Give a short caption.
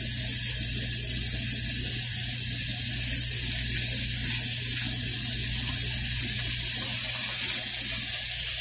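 Paneer cubes sizzling as they fry in a little oil in a pan: a steady, even hiss.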